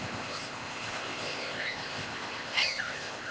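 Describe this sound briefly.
Ocean surf washing steadily.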